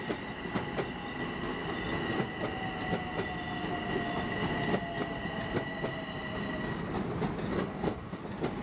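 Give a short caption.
Long Island Rail Road commuter trains running past, their wheels clacking with many sharp clicks over rumbling track noise.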